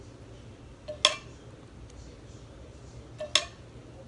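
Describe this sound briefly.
A spatula clinking against a frying pan while sauce is scooped out of it.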